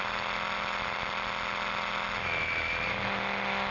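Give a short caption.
Align T-Rex 500 ESP electric RC helicopter heard from its onboard camera: a steady whine from the motor, gears and rotor in flight.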